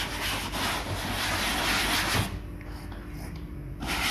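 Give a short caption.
Bristle brush scrubbing foam leather cleaner into a BMW F10 seat's leatherette upholstery, a steady back-and-forth scrubbing.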